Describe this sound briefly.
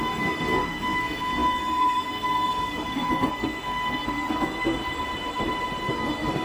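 Island Line Class 484 electric train running past close by, with the rumble and uneven clatter of its wheels on the track.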